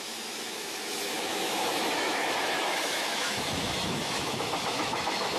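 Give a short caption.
Long container freight train hauled by an EF65 electric locomotive passing through a station.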